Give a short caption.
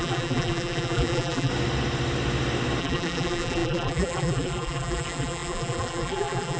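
TIG welding arc on thin stainless steel, a steady hiss and buzz over a low hum as the bead is run.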